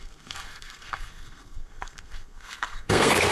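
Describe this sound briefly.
Packing paper and plastic rustling as small accessories are unwrapped and handled.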